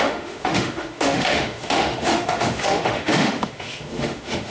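Vinyl siding panel knocking and clattering as it is pushed and pressed into place along the gable trim: a run of irregular taps and thumps, with one louder knock about three seconds in.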